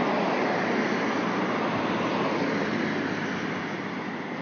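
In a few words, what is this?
vehicle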